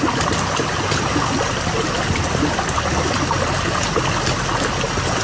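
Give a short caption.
A stream of water flowing steadily, a continuous rushing, with a few faint clicks.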